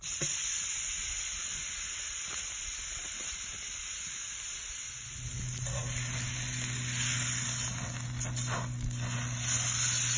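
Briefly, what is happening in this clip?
T-bone steak sizzling on a very hot cast-iron griddle over a charcoal and oak fire.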